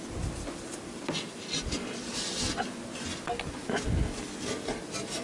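Glass pane being handled and laid onto the spacer frame of a double-glazed unit on a cloth-covered table: scattered light clicks and taps of glass, a few dull knocks and faint rubbing of hands and cloth, the sharpest click about three and a half seconds in.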